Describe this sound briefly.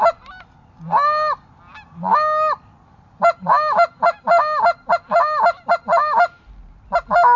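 Canada goose honking.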